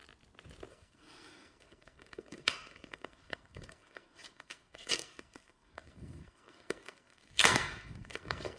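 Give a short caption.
Double-sided tape tearing and plastic creaking as a thin scraper pries a plastic cubby box lid off its leather-covered pad. Scattered scrapes and clicks.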